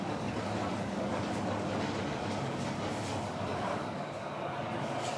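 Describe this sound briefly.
A tram heard from on board while it runs along the line: a steady, loud rumble of steel wheels on rail with a faint high whine.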